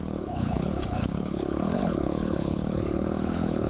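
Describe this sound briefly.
2010 Yamaha WR250R's single-cylinder four-stroke engine running under load, the revs rising and falling with the throttle, with occasional knocks and rattles from the bike on the dirt trail.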